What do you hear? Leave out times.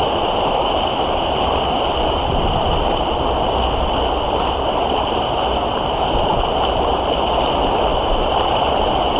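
Steady rush of the Moira River running high and fast with spring thaw, with a low rumble that swells and fades.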